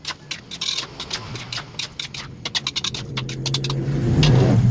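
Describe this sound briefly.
Metal spatula scraping and clinking against a metal wok while a mushroom sauce is stirred, in quick irregular ticks.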